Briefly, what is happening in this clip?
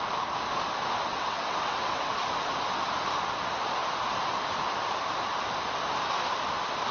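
Steady hiss of static on the analog FPV video link's audio channel.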